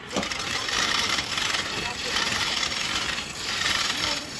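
Hand chisel cutting into a wooden bed-leg blank spinning on a wood lathe: a hissing scrape of shavings coming off, rising and falling in swells about a second long as the tool is worked along the wood, with a short break and a couple of clicks at the start.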